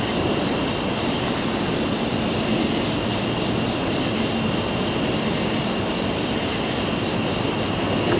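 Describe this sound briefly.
Chorus of night insects such as crickets, several steady high-pitched trills sounding at once without a break, over the low rustle of someone walking on a forest path.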